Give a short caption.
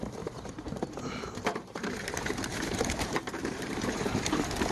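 A flock of young racing pigeons released from wooden transport crates.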